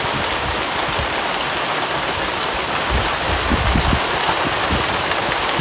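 Steady rain falling on a sailboat's deck, a continuous even hiss, with a few low thumps about three to four seconds in.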